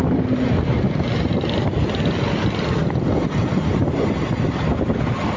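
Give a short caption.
Wind buffeting the microphone on a moving motorcycle, over the steady rumble of its engine and road noise.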